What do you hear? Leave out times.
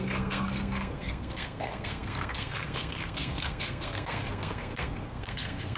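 Pencil scratching on white card in a run of short strokes, marking out a curved line.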